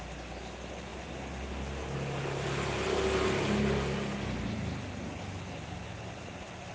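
A low motor hum that swells to a peak about three seconds in and then fades away, as of a vehicle passing by.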